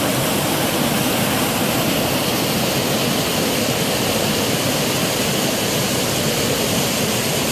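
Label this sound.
waterfall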